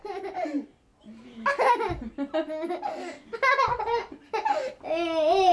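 Toddler laughing and giggling in short bursts.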